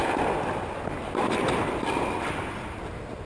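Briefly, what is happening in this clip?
Tennis balls struck by racquets and bouncing on the court: a series of sharp pops.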